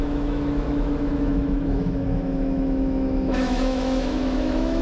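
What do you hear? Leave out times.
A car's engine heard from inside the cabin at highway speed, holding steady revs for long stretches.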